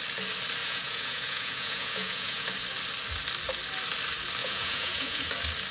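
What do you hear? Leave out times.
Shredded chicken, asparagus and carrots sizzling in a cast-iron skillet while a wooden spoon stirs and scrapes through them.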